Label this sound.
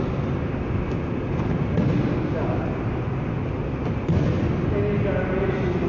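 thud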